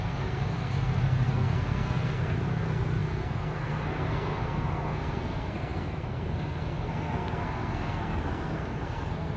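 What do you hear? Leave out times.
Motor vehicles passing.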